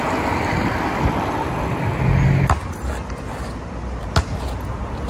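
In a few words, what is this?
car, basketball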